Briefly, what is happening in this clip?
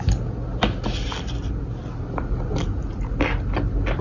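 Close-up chewing of cornstarch chunks: irregular crunches and sharp clicks from the mouth.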